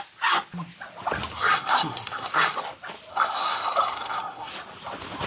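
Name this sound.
duck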